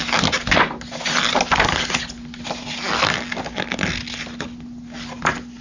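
Pages of a glossy paper booklet being turned and handled: irregular rustling and crinkling, with sharp page snaps about half a second in and again near the end.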